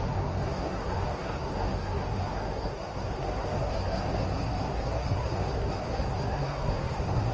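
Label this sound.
insect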